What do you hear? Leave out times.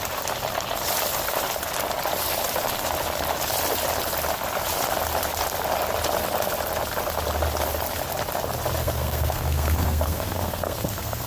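Breadcrumb-coated fried-milk cubes deep-frying in hot oil: a faint, steady sizzle with fine crackling and bubbling.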